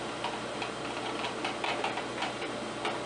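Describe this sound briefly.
Scattered small clicks and light knocks of a screwdriver working screws out of a plastic heater casing, and of the plastic housing being handled, over steady background noise.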